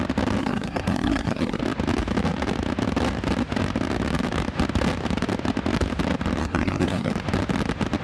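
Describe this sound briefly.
Daytime fireworks barrage: a loud, unbroken stream of rapid bangs and crackling from shells bursting low in the air.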